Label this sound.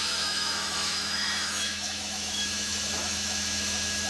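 table saw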